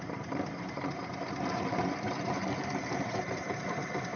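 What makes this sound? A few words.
meat grinder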